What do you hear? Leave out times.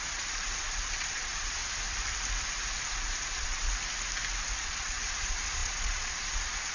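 Steady rain falling in a weak thunderstorm, an even hiss.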